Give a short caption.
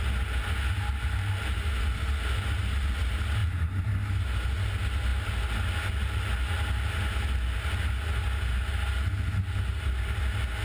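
Arctic Cat snowmobile engine running at speed, with wind rushing over the microphone.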